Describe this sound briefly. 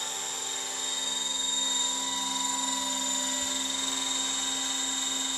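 Radio-controlled scale AS 350 helicopter (Funkey fuselage) in flight: a steady, high-pitched whine of motor, gears and rotor.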